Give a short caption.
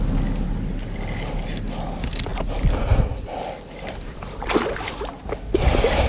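A small Shimano spinning reel being cranked in spells, its gears whirring and ticking, mixed with scraping and rustling handling noise on the microphone.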